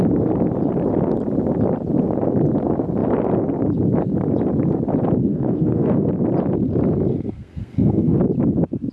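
Wind buffeting the camera microphone: a steady, gusting low rumble that drops away briefly twice near the end.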